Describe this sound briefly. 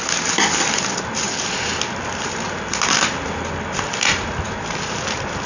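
Plastic bubble-wrap packaging crinkling in irregular bursts as it is handled and cut open with scissors.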